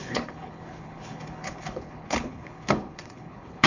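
Several sharp knocks and clatters at uneven intervals, the loudest near the end, as hands work a tub of ice cream loose from a snow-packed, frozen window frame.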